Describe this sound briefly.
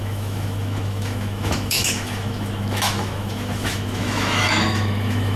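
A gas grill's lid being opened with clicks and knocks.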